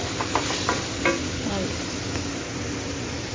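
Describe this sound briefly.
Thick chutney paste sizzling in a metal kadai while a wooden spatula stirs and scrapes through it. The chutney is nearly done: it has stopped sticking to the pan and is releasing its ghee.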